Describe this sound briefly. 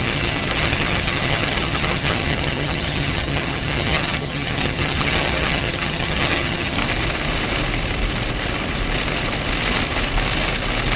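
Heavy rain beating steadily on a moving car's windshield and roof, heard from inside the cabin, over the low hum of the engine and tyres.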